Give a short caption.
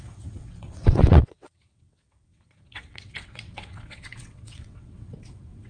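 Dog chewing and smacking its lips over a bite of hot dog with cheese, right up at the microphone.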